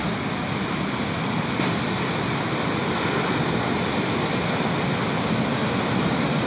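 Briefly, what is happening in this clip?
Heavy ocean surf: large breaking waves and sheets of foam washing up over a sandy beach, making a steady rushing noise that swells and eases a little from wave to wave.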